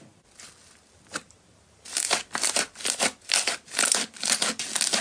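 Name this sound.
slime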